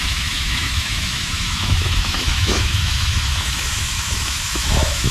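Bacon and sausages sizzling in a frying pan on a portable gas camping stove: a steady hiss with a low rumble underneath, and a few light taps near the end.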